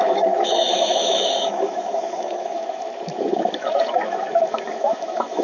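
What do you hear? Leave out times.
A scuba diver's breathing heard underwater.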